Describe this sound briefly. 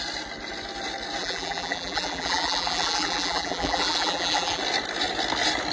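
MN86K RC crawler's electric motor and gearbox whining as it drives over lumpy mud, with clicks and rattles from the tyres and chassis.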